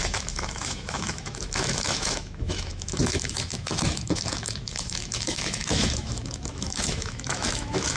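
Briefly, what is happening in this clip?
Clear plastic gift wrapping being crinkled and torn open by hand.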